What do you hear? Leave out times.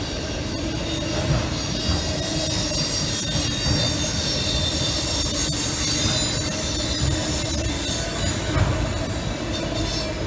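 Freight train of autorack cars rolling past, the wheels squealing high and steady over a continuous low rumble.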